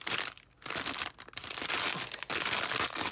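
Clear cellophane bag crinkling as it is handled. There is a brief lull a little under half a second in, then a louder, denser stretch of crinkling.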